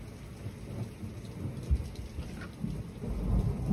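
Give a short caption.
Heavy rain pouring down steadily in a thunderstorm.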